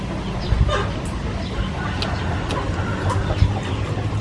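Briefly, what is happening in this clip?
Chickens clucking, with short sharp clicks scattered throughout and a steady low hum underneath.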